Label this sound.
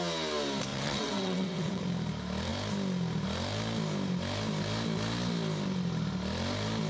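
dirt bike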